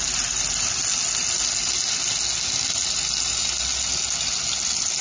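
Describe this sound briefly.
Two beef burger patties sizzling steadily in a little oil in a ridged grill pan.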